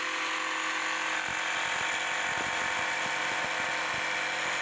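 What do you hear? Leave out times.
Hitachi electric jigsaw running and cutting through plywood: a steady motor whine over the rasp of the reciprocating blade.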